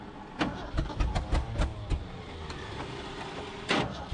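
1966 Ford F350's engine cranking on the starter in uneven low pulses.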